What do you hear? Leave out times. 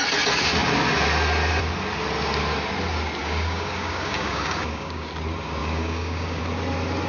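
A Chevrolet Silverado pickup's door shuts with a thud.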